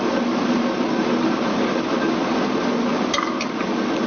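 Steady hiss and background noise of an old sermon recording during a pause in the talk, with three sharp clicks near the end.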